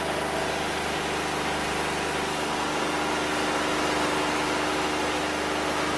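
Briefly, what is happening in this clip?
Wood-Mizer LT50 Wide sawmill engine idling steadily.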